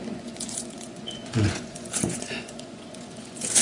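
Items being handled on a table: a soft thump about one and a half seconds in, a faint tick, and a short crinkle of plastic packaging near the end.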